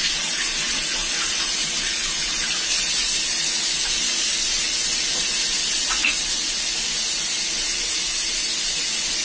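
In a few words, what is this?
faucet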